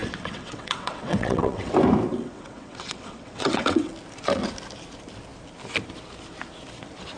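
Light clicks, knocks and short rustles of a plastic funnel being handled and set into the filler neck of a brake fluid reservoir. The louder rustles come about one and a half and three and a half seconds in.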